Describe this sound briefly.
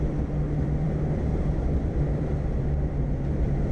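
Car engine heard from inside the cabin while driven hard around a circuit, its pitch holding, dropping and climbing again through gear changes and corners, over a constant rumble of road and tyre noise.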